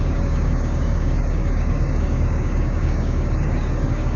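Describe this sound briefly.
Backhoe loader's diesel engine running steadily, heard over a dense wash of street noise.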